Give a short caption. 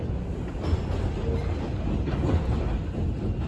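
An R142 subway car running at speed on elevated track, heard from inside the car: a steady rumble of steel wheels on the rails with some clatter.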